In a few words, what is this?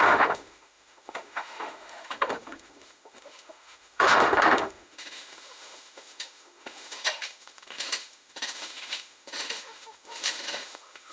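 wooden planks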